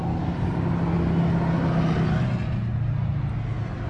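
A road vehicle passing by: engine and tyre noise swell, then the engine tone drops in pitch as it goes past and fades.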